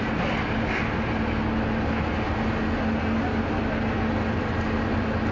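Steady drone of heavy machinery with a constant low hum, holding an even level throughout.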